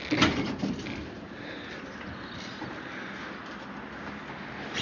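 A thump about half a second in and a lighter knock just before a second, then steady low background noise.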